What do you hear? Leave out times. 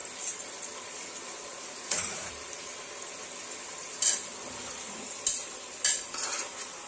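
Metal kitchenware clanking against a pressure cooker as meat and onions are tipped from a steel colander and stirred with a metal spoon: about five sharp clanks over a steady hiss.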